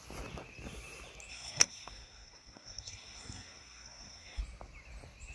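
A 4-iron striking a golf ball: one sharp click a little under one and a half seconds in.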